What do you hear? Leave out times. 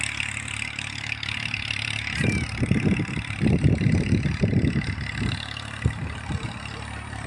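Diesel farm tractor engine running steadily as it works a field, a continuous low drone. It grows louder.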